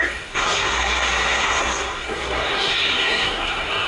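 Steady rushing noise of a motorcycle ride heard from the rider's own camera, following the tail of a spoken word about half a second in.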